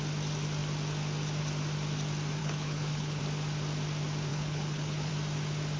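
Steady low hum with an even hiss, unchanging, like a small motor or fan running.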